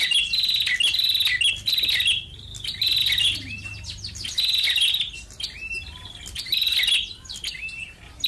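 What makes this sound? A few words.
bird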